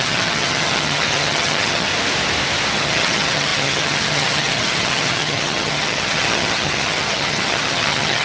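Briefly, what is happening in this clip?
Heavy rain pouring steadily onto a wet road and roofs, a dense, even hiss.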